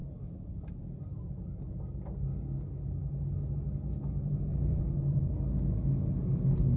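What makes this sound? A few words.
phone holder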